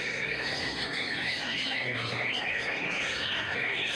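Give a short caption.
Caged white-rumped shamas (murai batu) singing: a rapid, unbroken stream of overlapping chirps and whistles, loud and high-pitched.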